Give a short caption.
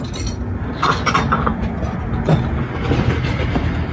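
Abrasive sanding block worked by hand over the rusty steel face of a small anvil, fast back-and-forth scraping strokes.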